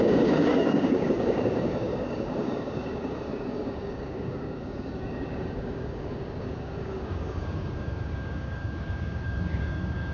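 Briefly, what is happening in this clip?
Amtrak passenger train's horn sounding as it approaches at speed.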